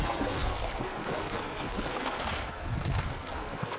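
River current rushing and lapping against the inflatable hull of a fishing packraft as it drifts through choppy fast water, dying down towards the end as the water calms.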